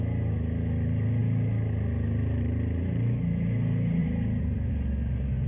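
Honda Transalp 600's V-twin engine running as the motorcycle is ridden, its pitch rising and falling with the throttle.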